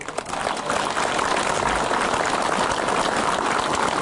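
Crowd applauding: many hands clapping together, building up over the first second and then holding steady.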